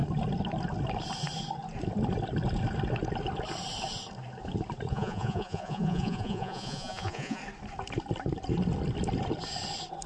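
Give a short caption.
Scuba diver breathing through a regulator underwater.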